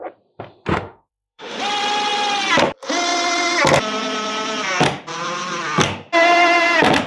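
Cordless drill/driver driving screws into a board. Its motor whine runs in stretches of about a second, broken by sharp clicks, from about one and a half seconds in. A few light plastic clicks come before it.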